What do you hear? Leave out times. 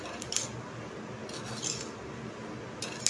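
Metal spoon stirring peanuts as they dry-roast in a frying pan: irregular scrapes and clicks of the spoon against the pan, with the nuts shifting.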